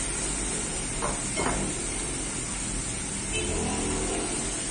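Chopped onions and freshly added grated carrot sizzling in hot oil in a frying pan, a steady hiss.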